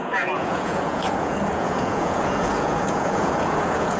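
Steady road traffic noise picked up by a police body camera's microphone, building slightly in the low end, with a brief voice fragment just after the start.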